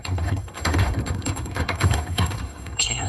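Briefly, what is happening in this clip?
Light clicking and rustling of plastic RO tubing sliding through a plastic faucet locking nut and ring as they are handled.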